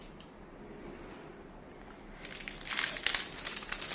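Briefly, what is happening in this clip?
Crinkling and clicking of a small coffee body scrub pack being picked at and pried open by a child's fingers.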